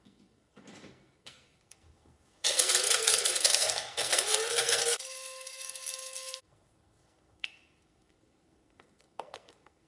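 Electric grinder grinding dehydrated lemon skins into lemon powder. It is a loud whirring grind of about two and a half seconds, in two pulses, starting about two and a half seconds in. It settles to a smoother hum and cuts off about six and a half seconds in, with light handling clicks before and after.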